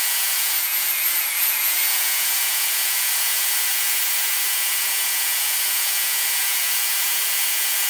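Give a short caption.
Electric drill with a paddle mixer running steadily at high speed, churning self-leveling underlayment mixed with water in a bucket.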